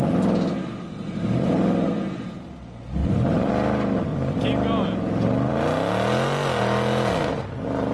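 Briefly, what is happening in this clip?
Dodge Charger 392's 6.4-litre HEMI V8 revved hard in repeated rising and falling swells against the held brake during a burnout, spinning the rear tyres into smoke.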